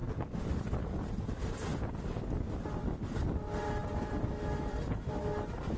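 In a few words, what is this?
train horn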